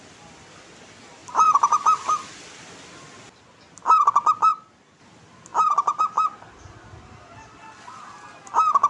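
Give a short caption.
Zebra dove (perkutut) singing.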